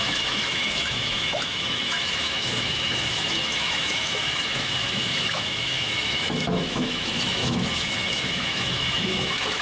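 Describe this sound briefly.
Kitchen tap running steadily into a rice cooker's inner pot and a stainless steel sink while rice is rinsed by hand.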